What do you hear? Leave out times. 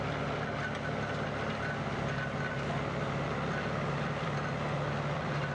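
Fendt Farmer 309 C tractor's four-cylinder diesel engine running under load as it pulls a cultivator through stubble, with clatter from the cultivator.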